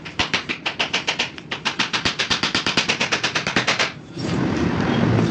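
Rapid, evenly spaced sharp clicks, about ten a second, that stop abruptly about three and a half seconds in, followed by steady background noise.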